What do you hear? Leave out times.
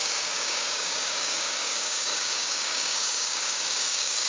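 A 15-inch-gauge steam locomotive's whistle gives one long blast, rising slightly in pitch.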